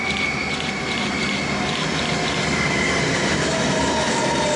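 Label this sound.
train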